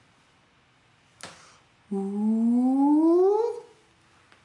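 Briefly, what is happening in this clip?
A man's voice doing vocal siren warm-ups: four separate pitch slides with pauses between them. The first slides down.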